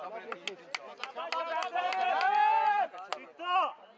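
Men's voices calling out and talking, including one long held call and a short call near the end, with several sharp knocks scattered through it.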